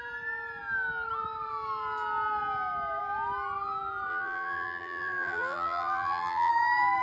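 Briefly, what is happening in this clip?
Fire truck sirens wailing, several overlapping and sweeping up and down, with a slower tone gliding steadily down beneath them.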